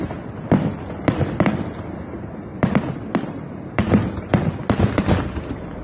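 Aerial fireworks display: about twenty sharp bangs from bursting shells, coming irregularly, sometimes several in quick succession.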